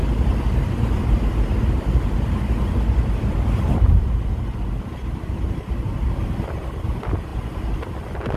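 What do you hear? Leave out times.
Steady road and engine rumble inside a Volkswagen Eurovan's cabin at driving speed through a road tunnel.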